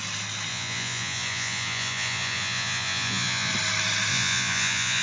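Ford 6.0 L Power Stroke V8 turbo-diesel idling steadily just after a cold start at about −10 °C, a low hum under an even exhaust hiss. It is still at its normal low idle; the cold-weather high idle has not kicked in.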